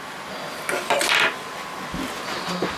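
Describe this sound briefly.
Small objects handled on a tabletop with a few knocks and clicks.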